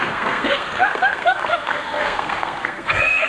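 Studio audience laughing, with some clapping mixed in.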